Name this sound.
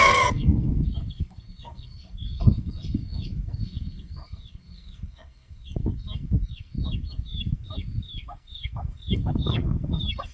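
chick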